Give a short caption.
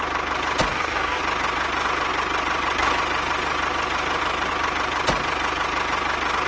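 Tractor engine running steadily.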